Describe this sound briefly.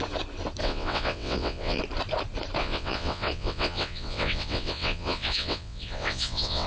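Close-miked eating of spicy noodle soup: wet chewing and lip smacking throughout, broken by several loud slurps of noodles.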